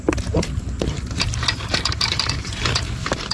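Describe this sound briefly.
Irregular clinks, knocks and scrapes of metal kitchen utensils against pots and dishes during cooking.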